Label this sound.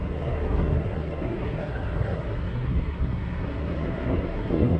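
scooter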